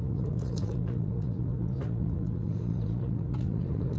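Close-up mouth sounds of people eating seafood: chewing and soft wet smacks, with a few scattered small clicks, over a steady low hum.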